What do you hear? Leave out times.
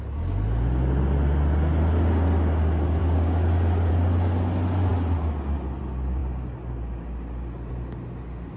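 Diesel city buses running.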